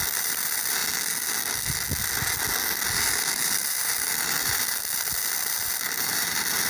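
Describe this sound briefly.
Wire-feed welding arc on the steel container roof.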